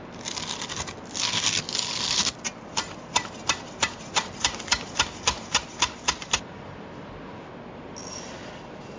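Cleaver-style knife chopping a sheet of nori on a wooden cutting board: about a dozen quick, even strokes, roughly three a second, after a rustling of the crisp dry seaweed. Near the end, a brief patter of puffed rice grains poured into a ceramic bowl.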